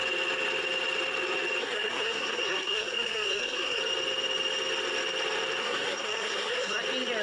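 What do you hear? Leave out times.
Vertical milling machine spindle running with a steady whine.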